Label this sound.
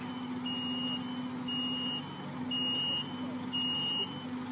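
reversing alarm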